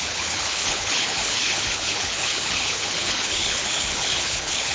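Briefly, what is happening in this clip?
Compressed-air blow gun hissing in one long continuous blast as air is forced through a motorcycle brake caliper to clean it out.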